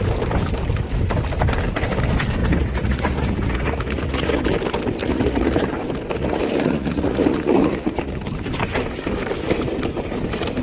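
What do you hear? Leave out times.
Mountain bike riding down a rough trail: a continuous rumble of tyres over rock and gravel, with the bike rattling in many small clicks and wind buffeting the microphone.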